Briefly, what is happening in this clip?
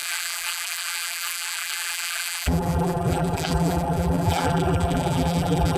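Small sharp clicks as wheels and axles are fitted onto an inline skate frame.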